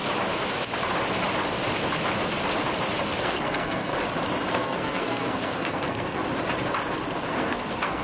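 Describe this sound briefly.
A hailstorm with heavy rain: a dense, steady hiss of rain with many sharp ticks of hailstones striking pavement and standing water.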